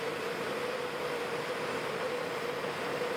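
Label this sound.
propane torch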